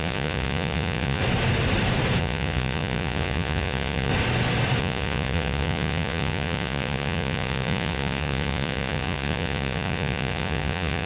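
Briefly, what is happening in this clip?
Steady cabin noise of a four-wheel-drive Jeep on the move: the engine's low hum and tyre rumble on a snow-covered road, unchanging throughout.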